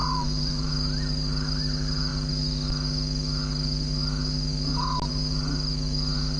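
Night chorus of crickets: a steady, continuous high trill, with a softer lower call pulsing about three times a second, and twice a short, brighter note.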